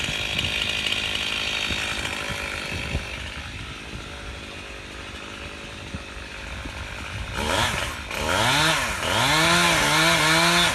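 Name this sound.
chainsaw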